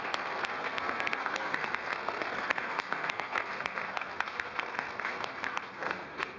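Audience applauding, welcoming the performers back to the stage: dense clapping that starts at once and dies away near the end.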